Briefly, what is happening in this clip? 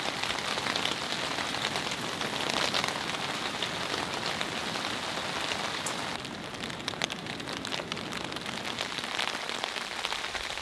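Rain falling steadily on a surface, with a few louder single drops striking.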